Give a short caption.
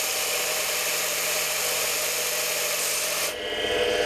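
7x16 mini lathe spinning with a steady hiss as the tool cuts into the resin blank, parting off a bead held by hand.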